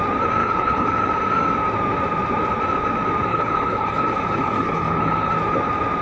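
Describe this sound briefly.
Toei 5300 series electric train running at speed.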